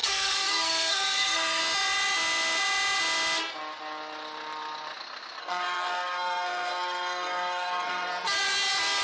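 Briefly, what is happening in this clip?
A truck's diesel engine running as it passes.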